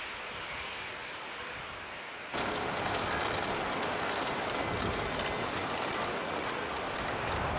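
Airport apron sound: a steady jet engine noise from a taxiing airliner, then, after a sudden cut about two seconds in, louder apron noise with a low rumble that swells near the end.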